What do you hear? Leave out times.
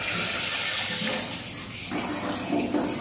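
Tap water running into a plastic basin and splashing, with hands swishing pieces of cassava in the water to rinse them.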